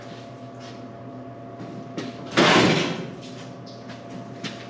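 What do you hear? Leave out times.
Metal clunks and scraping clatter as a stainless-steel washer is moved on a hand pallet jack.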